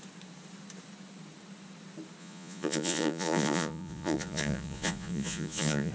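A low steady hum, then from about halfway a run of loud clatters, knocks and rustles as a binder and papers are handled and a hinged panel is lifted right by the microphone.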